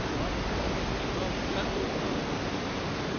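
Steady roar of the Salto San Martín waterfall at Iguazú Falls, heard from the viewpoint right above the drop: a continuous, even rush of falling water.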